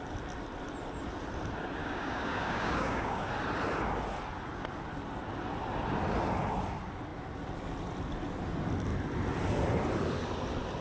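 Road traffic passing: three vehicles each swell up and fade away, over a steady low rumble of wind and road noise on the moving bike's microphone.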